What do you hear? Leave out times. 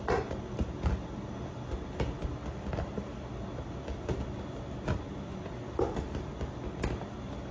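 Plastic toy football tapped by hand and knocking on a tiled floor: irregular light knocks and taps.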